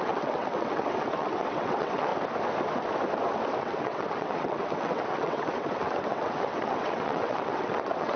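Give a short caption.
Muddy flash-flood torrent rushing, a loud, steady wash of water noise.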